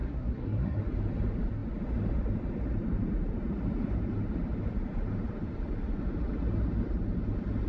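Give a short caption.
Steady low rumble of a car driving on a highway, road and engine noise together.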